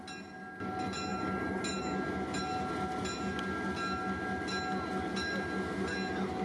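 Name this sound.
diesel locomotive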